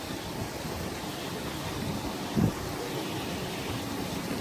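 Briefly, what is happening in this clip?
Wind blowing over the microphone at the shore of open sea, with small gusty thumps over a steady rush of wind and water.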